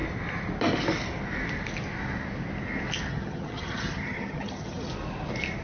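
Fingers mixing rice and fish on a stainless steel plate, with soft wet squelching and small clicks against the metal. About half a second in comes a sharp clink of steel dishware, the loudest sound.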